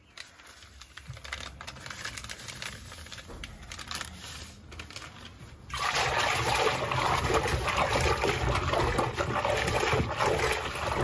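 Water sloshing and gushing in a top-loading washing machine tub while detergent powder is stirred in by hand. The sound jumps suddenly much louder about five and a half seconds in and stays there as a steady rush.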